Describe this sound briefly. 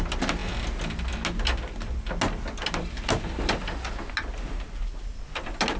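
Scattered sharp clicks and small knocks, about a dozen at uneven intervals, over a faint low hum.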